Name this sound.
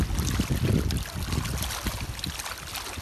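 wind noise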